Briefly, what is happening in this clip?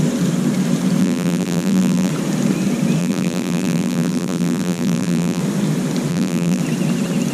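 Steady low rush of lake water around a kayak, with the soft whir of a spinning reel cranked to retrieve a lure.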